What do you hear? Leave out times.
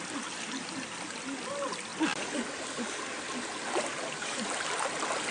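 Shallow stream running over rocks, with gurgling and several sharp splashes as hands sweep and grope through the water.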